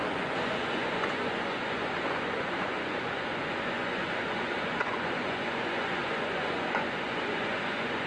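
Steady rushing hiss of a commercial kitchen exhaust hood fan, with a few faint clicks of metal tongs against plates.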